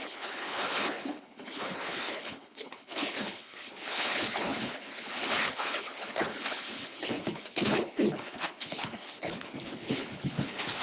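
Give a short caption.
Cardboard scraping and rustling as a boxed speaker is slid and worked out of a large cardboard shipping carton, with scattered knocks and taps of the boxes against each other.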